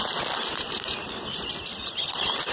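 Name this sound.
footsteps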